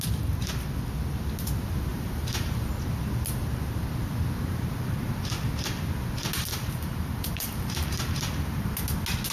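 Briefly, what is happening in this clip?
Irregular sharp ticks and cracks from airsoft fire at a board target.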